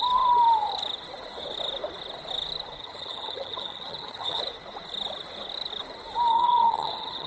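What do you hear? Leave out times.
Night-time nature ambience: insects chirring steadily in a high pulsing drone.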